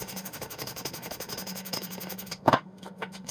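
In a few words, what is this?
ratchet wrench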